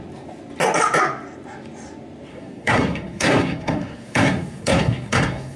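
A baby slapping a wall mirror with open palms: three quick slaps about a second in, then a run of slaps about two a second.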